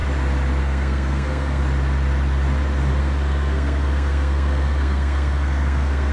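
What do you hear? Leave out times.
Diesel power pack of a self-propelled modular transporter running steadily under load as the multi-axle trailer carries a barge hull, a deep engine drone with a steady hum above it.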